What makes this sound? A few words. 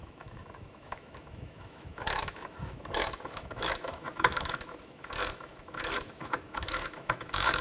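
ratchet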